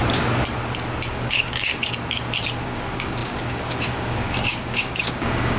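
Shucking knife scraping against a scallop shell as the meat is cut free: a run of short, quick scrapes, bunched in two spells, over a steady low hum.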